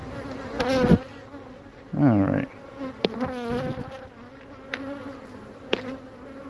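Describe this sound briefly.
Honeybees buzzing around an open hive: a steady hum.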